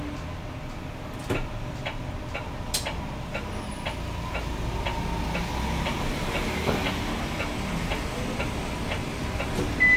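City bus running in its cabin, with the turn-signal indicator ticking about three times a second for several seconds. A short, high beep sounds near the end.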